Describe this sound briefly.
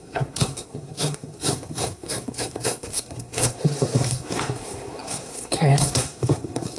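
Paper being torn along the edge of a deckle edge ruler and handled on a craft mat: an irregular run of short rasping rips, rustles and small clicks.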